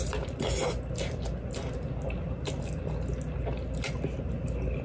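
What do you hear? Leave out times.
A person eating hot instant ramen noodles with a fork from a plastic container: chewing and slurping, with small scattered clicks of the fork against the container.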